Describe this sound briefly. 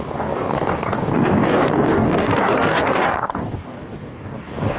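Wind buffeting the microphone of a motorcycle riding at speed, in loud gusts.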